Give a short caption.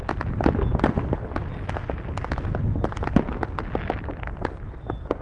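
New Year's fireworks going off across a city: a dense, irregular crackle of bangs and pops, some loud and some faint, over a low rumble.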